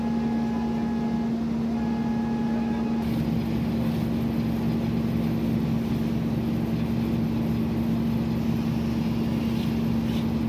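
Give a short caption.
Wirtgen slipform paver running steadily as it slipforms a concrete crash barrier: a constant loud machine drone with a strong steady hum.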